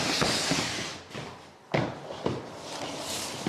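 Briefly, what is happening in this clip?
A large plastic basin scraping and being set down on a wooden work table.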